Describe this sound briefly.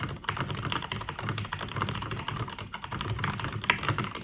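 Continuous typing on a 1998 Cherry G80-1800 mechanical keyboard, plateless-mounted, with lubed Cherry MX Black linear switches and PBT keycaps: a dense, even stream of key clacks.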